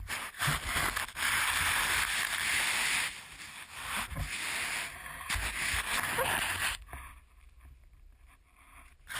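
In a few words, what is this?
snow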